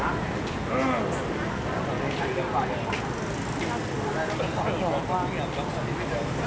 Changshou St., Sanchong Dist., New Taipei City - In the market
in the traditional market
Sony Hi-MD MZ-RH1 +Sony ECM-MS907